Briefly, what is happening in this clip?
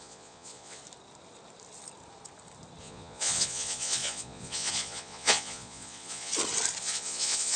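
Dry cattail stalks and crusted snow crackling and crunching as someone pushes through a frozen marsh.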